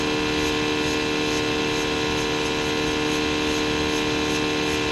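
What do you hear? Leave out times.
Steady machine hum with several even, unchanging tones, as from an electric motor-driven unit running continuously.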